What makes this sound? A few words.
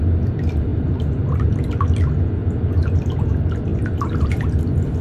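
clicks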